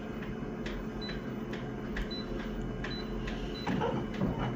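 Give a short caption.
An office copier's touchscreen control panel is tapped through its settings, each press answered by a short, high beep. Over it runs the machine's steady idle hum, with small clicks throughout.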